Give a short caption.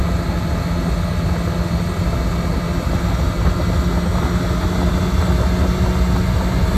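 Honda CB1000R inline-four engine running steadily at highway cruising speed, a constant drone under heavy wind and road rumble.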